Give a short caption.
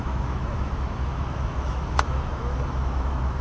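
Steady wind rumble buffeting the camera microphone.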